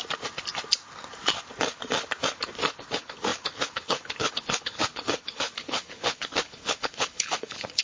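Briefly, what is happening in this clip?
Close-miked crunchy chewing and biting of small green oval morsels: a dense, continuous run of crisp crunches and crackles.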